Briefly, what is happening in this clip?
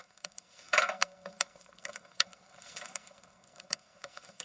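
Kindling fire crackling and popping in the open firebox of a Frontier tent stove, with sharp snaps scattered irregularly throughout.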